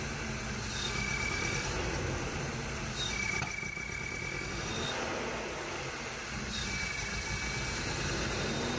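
Hindustan Contessa's Isuzu multipoint fuel-injected four-cylinder engine running with its air intake off, heard at the open throttle body while the throttle is held by hand. A high whistling tone comes and goes several times over the steady engine sound.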